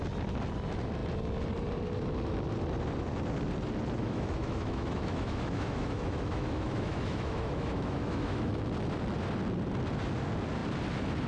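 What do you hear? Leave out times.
Aprilia RSV4 RF's V4 engine running hard at track speed, mixed with heavy wind noise on the microphone.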